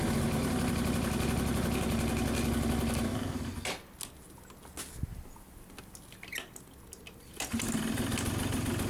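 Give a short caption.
Benelli Quattronove 49x scooter's small two-stroke engine idling.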